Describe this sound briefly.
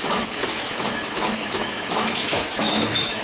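10-ton mechanical power press running, with rapid repeated metal clanks and clinks of the ram stamping parts.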